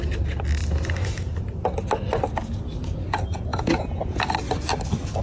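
Plastic ignition-coil wiring connector being worked loose by hand: scraping and rattling of the plastic tab with a few sharp clicks, the loudest a pair about two seconds in.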